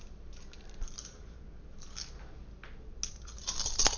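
Plastic gaming dice clicking together in the hand, a few scattered rattles, then shaken hard and thrown onto the tabletop near the end, a quick run of clicks as they tumble.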